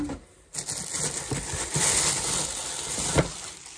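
Clear plastic packaging crinkling and rustling as it is handled and pulled off, with a sharp knock about three and a half seconds in.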